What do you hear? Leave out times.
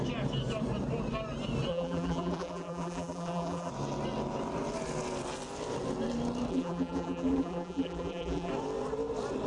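Many NASCAR stock cars' V8 engines running together through pit stops, a continuous layered drone with pitches that slide as cars pass and pull away.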